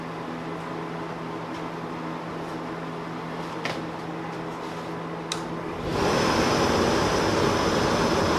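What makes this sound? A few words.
fume extractor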